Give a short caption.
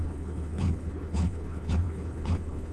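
A computer mouse clicking as a web page is scrolled.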